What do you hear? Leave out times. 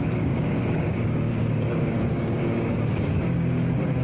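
Yamaha MT-09's inline three-cylinder engine running steadily at highway cruising speed, with wind noise over the camera microphone.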